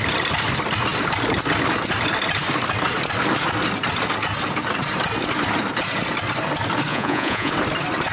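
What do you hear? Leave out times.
Small antique stationary engine running steadily, its flywheel turning and driving a water pump through open gearing, with a continuous patter of mechanical clicks and knocks.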